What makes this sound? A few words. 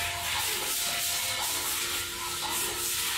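handling noise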